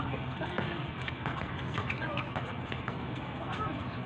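Basketball bouncing on an outdoor hard court during play: a run of sharp, irregular bounces, with players' voices in the background.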